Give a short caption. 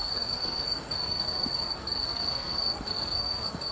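A cricket singing at night.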